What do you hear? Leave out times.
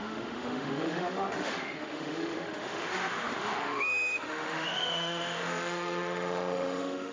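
Mitsubishi Lancer Evolution IX R4 rally car's turbocharged four-cylinder engine revving hard under load, its pitch rising and falling with throttle and gear changes.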